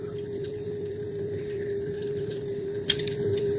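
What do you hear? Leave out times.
Airliner cabin noise during the landing roll, heard from inside the cabin: a steady low rumble carrying one constant hum-like tone.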